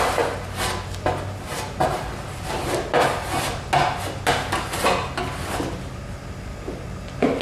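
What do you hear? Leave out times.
Plastic spreader scraping body filler across a sheet-metal panel in short, irregular strokes.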